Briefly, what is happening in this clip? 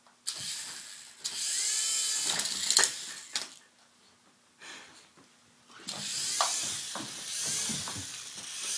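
Toy remote-control helicopter's small electric rotor motors whining in bursts, the pitch rising and falling as the throttle changes. Its spinning blades clatter against the carpet while the helicopter lies on its side.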